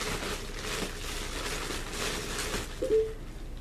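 Paper or packaging rustling and crinkling as mail is handled, with a short hum from a voice about three seconds in.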